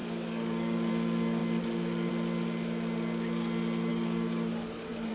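A man's chanting voice holding one long, steady low note that slowly swells, shifting pitch a little about four and a half seconds in.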